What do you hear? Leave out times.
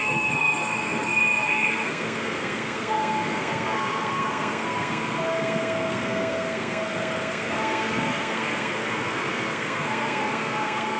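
Steady noise of heavy rain and a waiting train.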